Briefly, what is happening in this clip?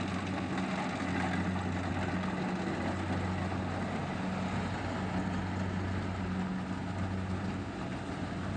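Rice combine harvester at work: its diesel engine runs steadily with a low, even hum under the broad noise of the cutter and threshing drum.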